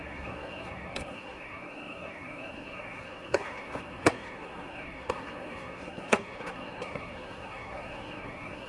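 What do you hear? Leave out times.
Tennis rally.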